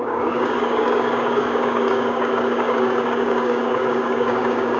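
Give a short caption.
Electric stand mixer switched on and running steadily, its beater mixing a stiff butter-cookie dough in a glass bowl to bring it together after a splash of milk.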